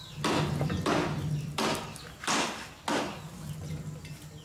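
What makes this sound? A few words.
tyre slap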